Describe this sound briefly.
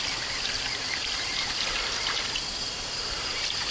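Jackall Pompadour topwater crawler bait being reeled across calm water, trickling and splashing on the surface as it comes in. A faint, steady high insect drone runs behind it.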